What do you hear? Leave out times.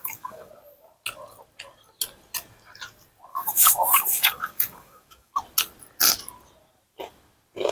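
A person chewing food with the mouth open.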